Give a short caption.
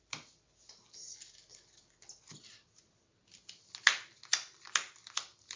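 Playing cards being handled on a table: scattered taps and light snaps as cards are picked up and laid down.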